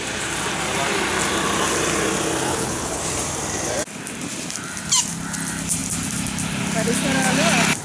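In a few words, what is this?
vehicle engine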